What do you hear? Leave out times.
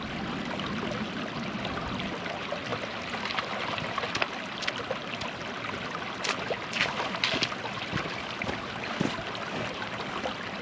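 Shallow stream running over rocks.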